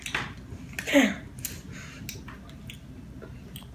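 Jellybeans being chewed close to the microphone: soft, wet, irregular clicks of chewing. About half a second in there is one brief hum from a chewer, falling in pitch.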